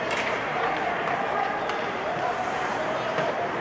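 Ice rink game ambience during ice hockey play: a steady wash of skates on ice and crowd noise, with distant voices and a few faint knocks of sticks and puck.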